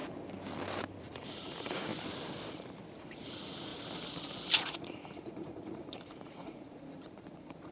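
Air hissing through the spout of a plastic drinking cup held to a boy's mouth, in two bursts of about a second each, the second cutting off sharply.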